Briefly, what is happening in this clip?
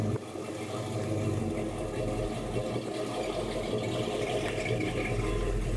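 Old pickup-truck and car engines running and being driven, with revving.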